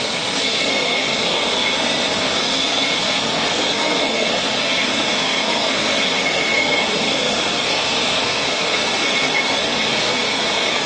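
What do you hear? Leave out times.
Dassault Mirage jet fighter's SNECMA Atar turbojet running at taxi power.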